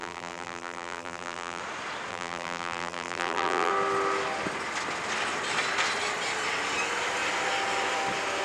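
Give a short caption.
Diesel freight locomotive sounding its multi-tone air horn in repeated blasts as it approaches a grade crossing, one short and the rest long, with the steady rumble of the train between the blasts.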